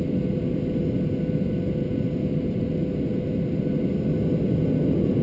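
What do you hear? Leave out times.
Cabin noise of a Boeing 737-800 taxiing: the steady rumble of its CFM56 engines at low thrust and the rolling of the airframe, heard from a window seat over the wing.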